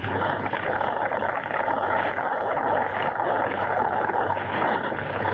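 A large crowd applauding steadily, a dense, even clatter of clapping on an old, narrow-band recording.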